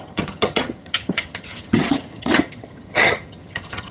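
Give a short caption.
Small metallic clicks and taps of a hand wrench and fitting as an oil-line fitting nut is tightened on an engine case.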